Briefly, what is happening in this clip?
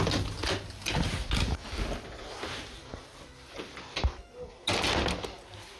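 Clicks and knocks from a hotel room door's handle and latch as it is opened and passed through.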